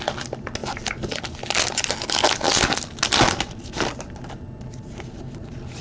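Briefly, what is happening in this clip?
Stiff trading cards being flipped and slid against one another, giving scattered light clicks.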